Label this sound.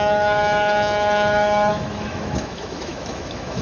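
ship horn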